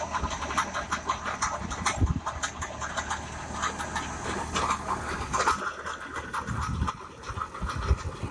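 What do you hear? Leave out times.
John Deere tractor engine running under load as its mounted trencher digs through dry soil, with a steady rattle of clods and stones thrown off by the digging rotor.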